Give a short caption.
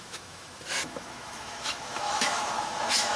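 A plastic spreader scraping and tapping as body filler is worked by hand, in irregular short scrapes with faint rubbing between them. The filler is already starting to harden, having kicked faster than expected from too much hardener.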